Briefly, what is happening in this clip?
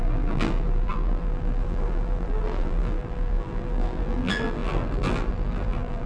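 Truck engines idling with a steady low hum. Over it come several sharp metallic clicks and knocks as the rear cargo doors of a box truck are handled at their latches.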